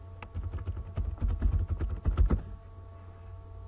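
Typing on a computer keyboard: a quick run of keystrokes lasting about two seconds, the loudest keystroke near the end.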